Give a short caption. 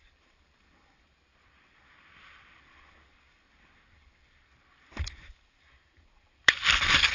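Snowboard sliding through snow, with a low wind rumble on the microphone.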